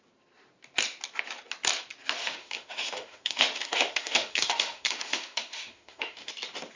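Rapid clicking and clattering of the black blocks in a Nina Ottosson wooden dog puzzle board, knocked and slid by a dog's nose and paws as it hunts for treats. It starts about half a second in and goes on in quick, uneven taps.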